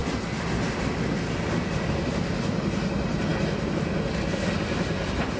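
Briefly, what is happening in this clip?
Norfolk Southern coal hopper cars rolling past on the rails, a steady heavy rumble with occasional wheel clacks.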